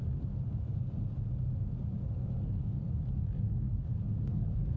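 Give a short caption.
Car driving at about 40 mph on a snow-covered road, heard from inside the cabin: a steady low rumble of tyres and engine, with a few faint scattered clicks.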